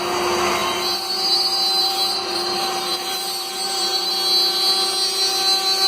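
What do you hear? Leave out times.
Compact hand router fitted with a guide bushing, running steadily while it routes along the edge of a plywood template: a faint, even motor hum.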